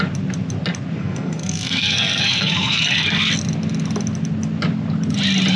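Spinning reel cranked in two spells of winding while a hooked fish fights on the line, over the steady low hum of a boat motor whose pitch drops a little near the end.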